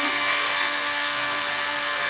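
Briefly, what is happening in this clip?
CNC router spindle at 18,000 rpm with a 30-degree V-bit cutting into wood.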